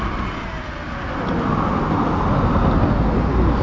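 Sur Ron electric dirt bike on the move: a thin motor whine falls away in the first second as it eases off, then wind and road noise build and stay loud as it picks up speed.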